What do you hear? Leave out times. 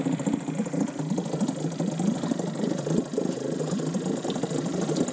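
Mariner 4 two-stroke outboard motor running in a test tank of water.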